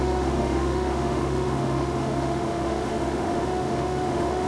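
Engine of an aquatic weed-harvester boat running steadily under throttle as the boat gets under way, a constant, unchanging drone.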